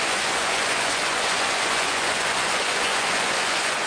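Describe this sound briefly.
Hail mixed with rain falling on wet stone paving slabs: a dense, steady patter of small impacts.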